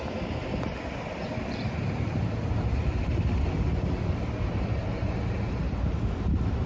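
City street traffic noise, a steady low rumble of passing cars, with wind buffeting the microphone and one brief louder thump near the end.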